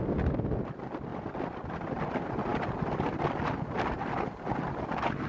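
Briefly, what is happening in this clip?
Wind buffeting the microphone over the road noise of a moving car.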